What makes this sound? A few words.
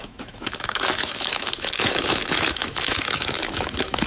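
cellophane wrapper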